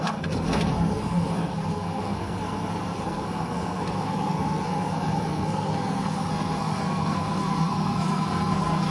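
A 1937 Ford Model 78's flathead V8 running steadily, heard from inside the cabin as a low drone that grows slightly louder toward the end.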